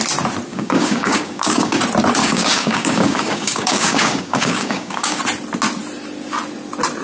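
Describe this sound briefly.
A hairless Sphynx cat's paws and claws scrabbling and skittering over a rug and linoleum floor as it chases a string toy.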